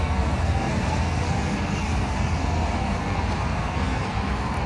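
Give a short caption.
Steady city road traffic: a continuous low rumble of passing cars that swells a little now and then as vehicles go by.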